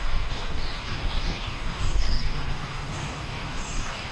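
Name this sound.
wind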